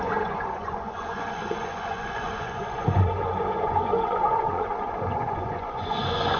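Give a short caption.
Scuba divers breathing through regulators, heard underwater.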